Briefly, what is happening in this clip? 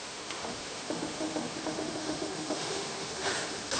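Boiled mutton liver pieces sizzling as they fry in onion-tomato masala in a metal pan.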